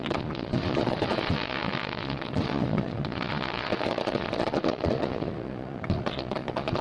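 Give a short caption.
Aerial fireworks display: shells bursting in quick, irregular succession, many sharp bangs over a continuous crackling hiss.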